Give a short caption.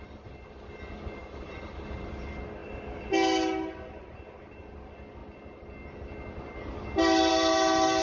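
Nathan K3LA air horn on a BNSF GE Dash 9 locomotive sounding for a grade crossing with an 'elephanting' honk.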